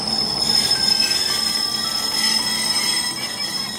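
Freight train rolling slowly along the rails, its wheels squealing in several steady high-pitched tones over a continuous rumble.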